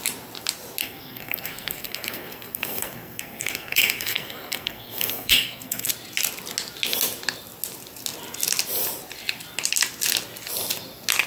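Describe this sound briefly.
Plastic seasoning sachet from a pack of instant noodles crinkling as it is torn and squeezed out, in many short, sharp crackles.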